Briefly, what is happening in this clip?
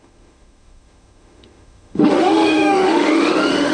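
GE starter-generator's DC motor on a 12 V battery, whining steadily.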